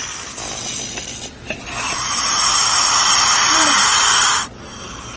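Anaconda hissing: one long, loud hiss starting about two seconds in and cutting off abruptly near the end, over a fainter steady hiss.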